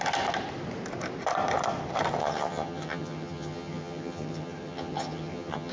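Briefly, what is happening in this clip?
Small plastic wrestling figures handled in a toy ring.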